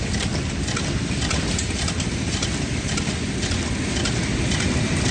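Small ca. 1900 Parsell & Weed side-shaft gasoline engine running smoothly and quietly, a steady low rumble with light clicks a few times a second.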